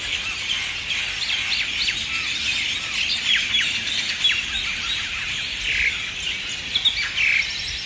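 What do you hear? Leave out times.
Birds chirping and calling in a dense, continuous chorus of short high notes, with a few louder calls standing out now and then.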